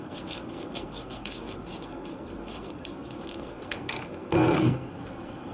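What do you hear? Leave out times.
Scissors cutting across the top of a foil MRE retort pouch in a series of short, crisp snips.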